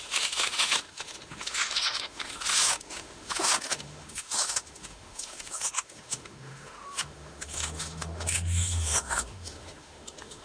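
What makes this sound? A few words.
spray paint can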